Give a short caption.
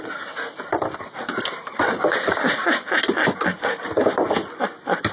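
German Shepherd dog panting in quick, irregular breaths with a stick held in its mouth.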